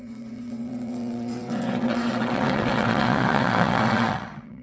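Pampered Chef Deluxe Cooking Blender running on its soup program, its motor and blades chopping raw broccoli and vegetables. The sound builds louder and rougher, then drops sharply to a lower, steadier run about four and a half seconds in.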